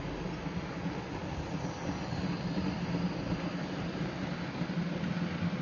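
Fleischmann H0 scale model train passing: the locomotive's electric motor hums and the wheels rattle over the track and points. The sound grows louder as the train goes by and falls away near the end.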